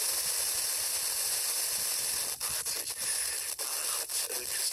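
FM radio static from a TEF6686 receiver: a steady hiss with no usable signal, broken by scattered sharp clicks and crackles in the second half.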